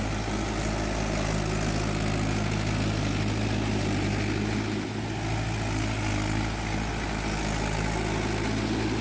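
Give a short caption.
Swaraj 843 XM tractor's three-cylinder diesel engine running steadily at an even pitch under load, pulling a cultivator on cage wheels through wet paddy mud.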